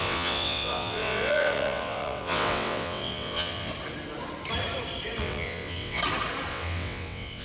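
Badminton rally in a large indoor hall: sharp racket strikes on the shuttlecock every one to two seconds, with short high squeaks from shoes on the court and players' voices in the background, all with hall echo.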